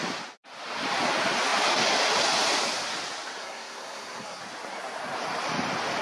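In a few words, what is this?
sea waves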